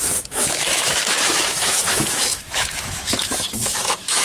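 Crumpled brown kraft packing paper crinkling and rustling in handfuls as it is pulled out of a cardboard shipping box, with short pauses between grabs.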